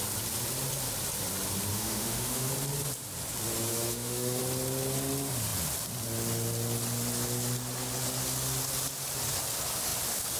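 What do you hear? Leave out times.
Fountain water splashing steadily.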